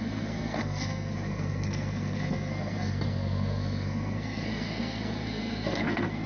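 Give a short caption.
JCB 3DX backhoe loader's diesel engine running steadily, its note rising and falling in level several times as the backhoe arm digs. Several sharp clanks of metal on metal cut through it.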